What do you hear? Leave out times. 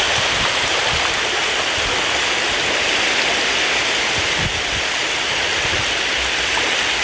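Shallow sea water washing and rippling over sand at the sea's edge: a steady, even hiss.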